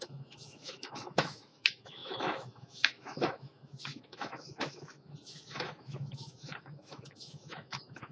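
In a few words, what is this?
clicks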